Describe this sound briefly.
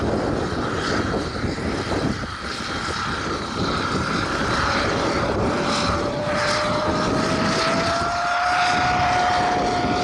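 Drone with full payload flying, its motors and propellers making a steady whining hum over rushing noise.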